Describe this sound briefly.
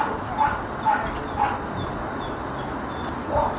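Dog barking.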